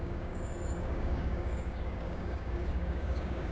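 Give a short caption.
MBTA commuter rail coaches rolling past close by.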